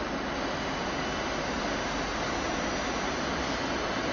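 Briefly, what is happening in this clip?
Freight train approaching along the station tracks: a steady rushing rumble that grows gradually louder.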